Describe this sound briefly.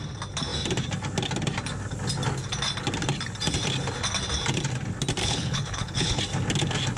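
Plastic drink bottles crackling and clattering as they are grabbed from a trolley full of empties and fed one by one into a reverse vending machine, over the steady whir of the machine's intake mechanism.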